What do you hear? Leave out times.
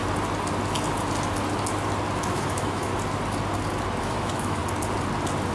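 Heavy rain falling steadily on a station platform and tracks, a dense hiss full of fine drop clicks, over the low steady hum of a TEP70BS diesel locomotive's engine as it rolls slowly by.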